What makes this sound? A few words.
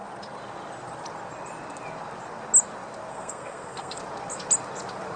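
bird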